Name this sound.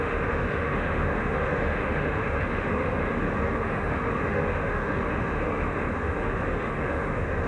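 container ship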